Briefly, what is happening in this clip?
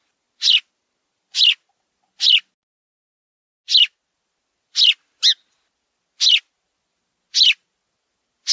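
House sparrow chirping.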